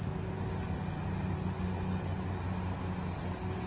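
Volvo motor grader's diesel engine running with a steady low drone as the grader drives past.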